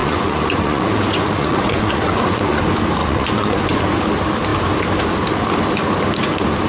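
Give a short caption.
A person chewing and biting food, eating chicken and rice by hand, with many small scattered mouth clicks and smacks over a steady background hiss and hum.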